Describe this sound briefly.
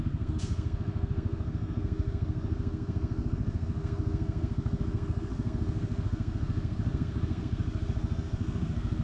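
CFMOTO ATV engine running steadily, a dense low pulsing rumble with no change in pace.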